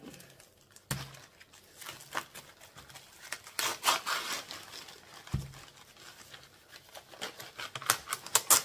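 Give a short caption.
Plastic packaging being handled and torn open.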